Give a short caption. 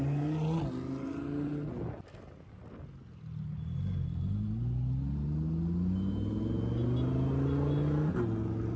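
Lamborghini Huracán Performante Spyder's V10 engine.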